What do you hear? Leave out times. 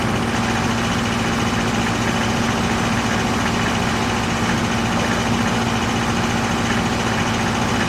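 Mini excavator's engine idling steadily, an even hum with no change in speed.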